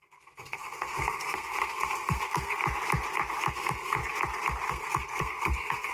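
Audience applauding. The clapping starts about half a second in and then continues steadily, with single claps standing out at about five a second.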